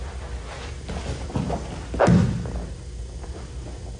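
Bodies grappling on a foam mat: soft scuffling and shifting, with one loud thud about two seconds in as a body lands on the mat.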